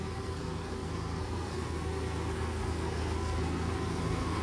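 Two farm tractors' diesel engines, the nearer a Mahindra 265 DI, running steadily under load as one tows the other out of deep mud.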